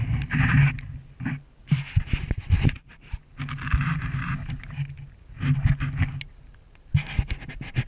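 Scraping and rubbing against the microphone of a camera worn by a dog, in five or so uneven bursts with short gaps between them.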